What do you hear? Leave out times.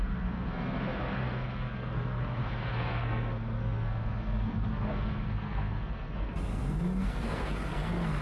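Small waves washing on a sandy shore, rising in a few soft swells, over a low steady hum whose pitch shifts a couple of times.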